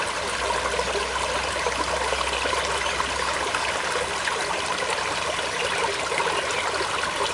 中路坑溪, 埔里鎮桃米里, Taiwan - Bird and Stream
Bird sounds, small Stream
Zoom H2n MS+XY